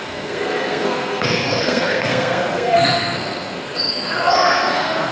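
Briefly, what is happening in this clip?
A basketball being dribbled and bounced on a hardwood gym floor during play, with players' and spectators' voices echoing through the hall.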